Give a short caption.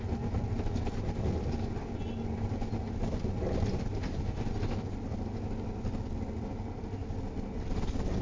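Cabin noise of a Neoplan city bus under way: a steady low drone of the engine and tyres, with knocks and rattles.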